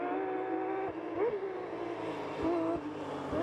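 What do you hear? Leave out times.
Porsche 911 GT3 RS RGT rally car's naturally aspirated flat-six revving hard, its pitch climbing through the gears and dropping sharply on downshifts and braking.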